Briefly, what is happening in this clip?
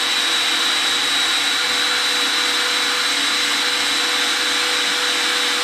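Cordless drill running steadily at speed, spinning a rubber eraser wheel against a truck's painted door panel to rub off leftover badge adhesive, with a steady high whine.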